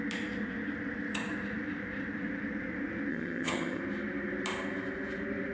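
A handheld torch's switch clicking on and off four times at uneven intervals, each click sharp with a short echoing tail. Underneath is a faint steady drone with one tone slowly rising.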